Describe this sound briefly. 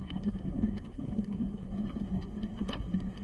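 Raindrops tapping on a car's windshield, heard from inside the car over a steady low drone.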